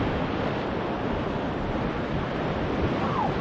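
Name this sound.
river rapids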